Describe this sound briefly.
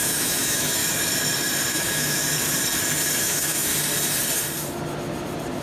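Wood lathe running with a thin olive wood spindle spinning.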